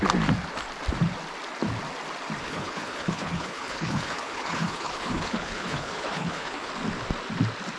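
Shallow mountain creek flowing over stones, a steady rush of water, with a few soft low thumps scattered through it.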